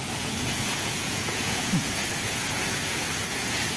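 Steady rushing hiss of water falling over the garden's artificial waterfall.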